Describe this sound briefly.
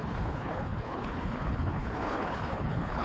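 City street traffic noise: a steady rumble of cars.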